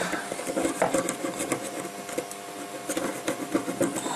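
Acetone-dipped cotton swab scrubbing a Webasto Thermo Top C heater control circuit board: faint scratchy rubbing with a sharp click right at the start and another about a second in, over a faint steady hum.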